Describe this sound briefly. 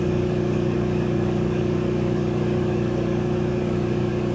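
Motor-driven magnet-and-ferrite rotor of a homemade generator spinning with a steady hum and an even, unchanging pitch. One output coil is short-circuited and loading it, and the rotor holds its speed without slowing.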